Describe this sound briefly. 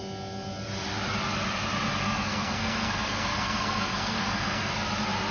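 GMV Oildinamic hydraulic lift power unit running, its motor and pump in the oil tank giving a steady hum.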